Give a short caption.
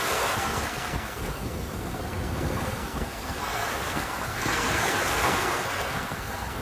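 Sea surf washing onto a beach.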